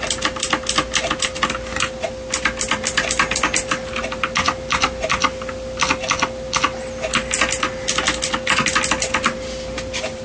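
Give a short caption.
Keys of a XENICS M9 Spectrum mechanical keyboard clicking.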